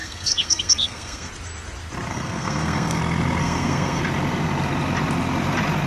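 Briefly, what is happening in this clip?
Heavy vehicle engine sounds: an engine running.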